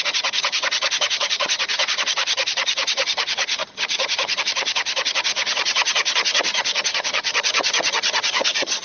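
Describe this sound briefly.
Silky Big Boy folding saw cutting through a dead but solid log, in fast, even back-and-forth strokes that rasp steadily.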